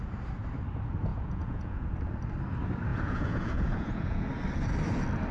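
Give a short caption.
Steady low rumble of wind buffeting the microphone over open water.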